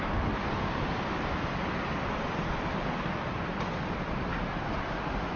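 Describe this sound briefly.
Steady road traffic.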